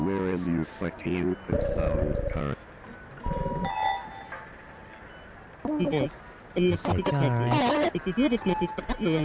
RadioFreeRobots canibal'aibot Mains d'Œuvres